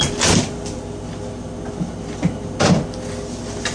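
A few short knocks and clunks as a milk carton is handled while milk is poured into a steel mixing bowl and the carton is set down. The loudest come about half a second in and just before three seconds, with fainter taps between.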